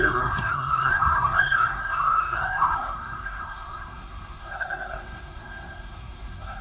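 Common loons calling back across the lake, with wavering, warbling calls that come in several bouts and grow fainter. A man's held yodel note ends about half a second in.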